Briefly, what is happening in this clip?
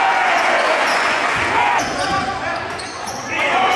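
Live basketball game sound in a gym: indistinct shouts and chatter from players and spectators, with a basketball bouncing on the hardwood floor.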